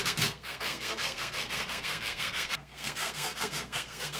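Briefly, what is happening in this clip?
Hand sanding of an epoxy-coated wooden kayak cockpit coaming with a small homemade sanding stick, self-adhesive sandpaper on a metal strip.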